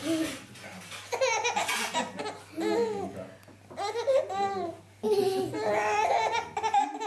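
A baby laughing in repeated bouts, with short breaks between them.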